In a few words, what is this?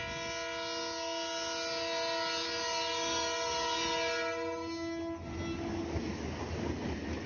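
train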